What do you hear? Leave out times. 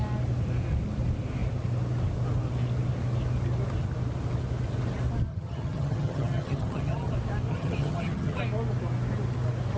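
Steady low engine drone of boats on the harbour water, mixed with wind on the microphone and faint distant voices.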